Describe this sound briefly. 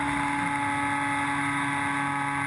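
Electric motor and propeller of a Dynam Cessna RC plane, heard up close from an onboard camera.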